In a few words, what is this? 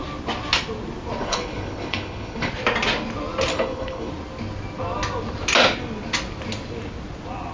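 hand tools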